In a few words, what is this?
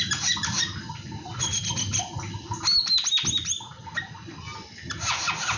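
starling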